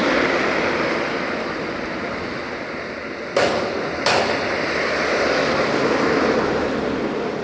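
A tram rolling slowly on depot track, its running gear rumbling and slowly fading, with two sharp wheel clacks over a rail joint a little under a second apart near the middle.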